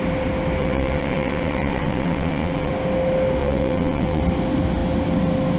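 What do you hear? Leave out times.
Electric trains humming in a station.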